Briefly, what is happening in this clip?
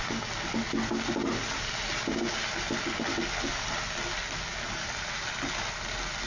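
A paste of ground cashew, melon seed and poppy seed sizzling steadily in oil in a non-stick frying pan as it is stirred with a wooden spatula.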